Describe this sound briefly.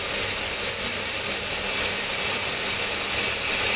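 High-speed air-turbine dental handpiece running with a fine bur as it shapes a soft composite buildup on a plastic molar: a steady high-pitched whine over a hiss, its pitch dipping slightly now and then.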